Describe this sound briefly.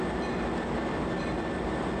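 Diesel passenger locomotive idling: a loud, steady engine drone with a constant high tone over it.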